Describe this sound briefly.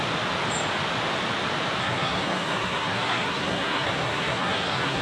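Steady rushing of water, an even roar with no change in level.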